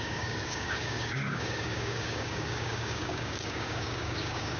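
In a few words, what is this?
dog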